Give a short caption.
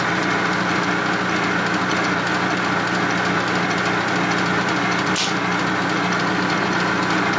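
Milling machine running steadily with its cutter sweeping a Harley-Davidson Panhead cylinder head's combustion chamber.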